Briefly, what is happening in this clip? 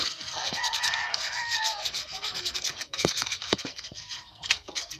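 Rapid rubbing strokes of a hand polishing the aluminium crankcase cover of a Honda TMX 125 Alpha motorcycle engine, a quick scratchy scrubbing broken by a few sharper ticks.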